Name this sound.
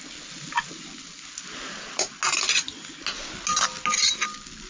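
spoon and plate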